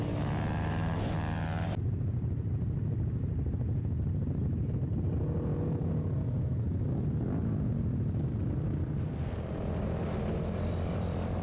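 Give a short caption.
Motorcycle engines running during a group ride, loud and continuous, with the engine pitch rising and falling as riders rev and ride.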